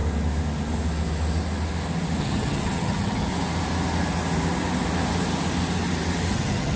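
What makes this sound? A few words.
diesel train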